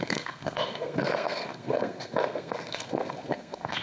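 Close-miked chewing and mouth noises of someone eating chicken with her hands: an irregular run of short wet smacks and clicks.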